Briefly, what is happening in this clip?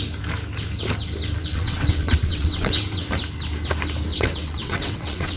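Footsteps on a brick path.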